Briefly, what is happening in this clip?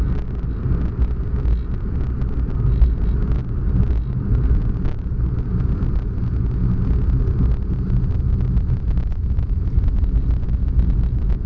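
Steady low rumble of a car driving along a paved road, heard from inside the cabin: engine and tyre noise.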